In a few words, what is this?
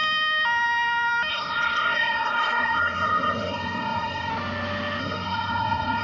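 siren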